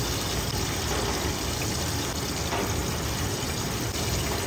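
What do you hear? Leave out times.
Hot oil in a deep pot frying chicken, a steady sizzling hiss, with a few faint clicks from metal tongs as the fried pieces are set on a wire cooling rack.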